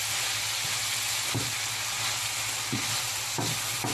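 Mixed vegetables sizzling in hot oil in a frying pan while being stirred with a wooden spatula, a steady hiss with the spatula knocking against the pan four times.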